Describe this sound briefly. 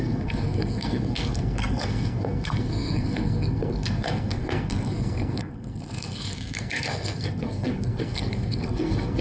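Close-up biting, crunching and chewing of crispy flour-battered deep-fried chicken.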